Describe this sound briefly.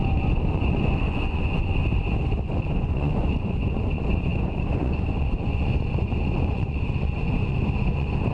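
Motorcycle running at steady cruising speed, its engine mixed with heavy wind rush on a bike-mounted camera. A constant high whistle runs through it.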